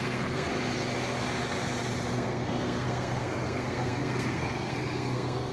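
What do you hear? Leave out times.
Diesel engine of a DK Champion 165DI mini tractor running steadily under load, driving a thresher through its PTO, with the thresher's dense whirring noise over the engine hum.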